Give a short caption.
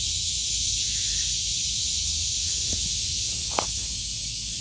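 A chorus of summer cicadas making a steady, high-pitched hissing drone that never breaks, with a few faint ticks.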